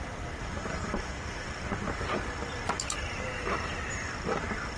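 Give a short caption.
High insect trill pulsing evenly on and off.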